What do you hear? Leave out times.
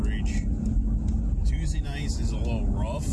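Steady low rumble of a car's road and engine noise heard from inside the cabin while driving, under a man's talking.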